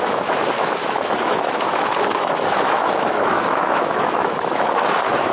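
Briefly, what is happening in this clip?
Skis sliding and scraping over groomed snow on a downhill run, a rough hiss that swells and eases, mixed with wind buffeting the microphone.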